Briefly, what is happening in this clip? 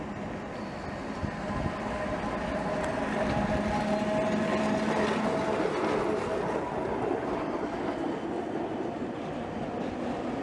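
Vintage electric trams running on street track: a steady rumble of steel wheels on rails, with faint whining tones over it. The sound changes abruptly a couple of times.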